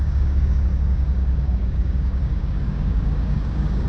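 Slow-moving street traffic, with car engines passing close by in a steady low rumble.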